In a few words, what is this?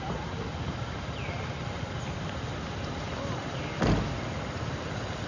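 monkey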